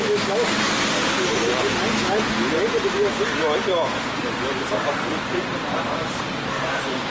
Puntigam, Graz, Österreich - People talking at tramway station
People are talking at a snack stand while others are waiting for the tramway. It has been raining a bit, so the the cars driving around are louder than normal.